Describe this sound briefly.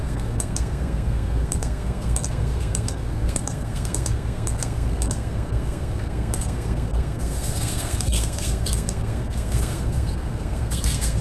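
Computer mouse and keyboard clicks.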